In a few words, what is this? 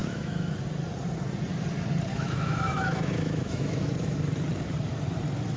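race car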